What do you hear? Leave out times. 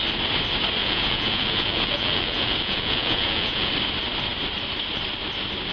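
Steady loud roar of a commercial kitchen's gas range and overhead exhaust hood, with mushrooms sizzling in a sauté pan of hot oil.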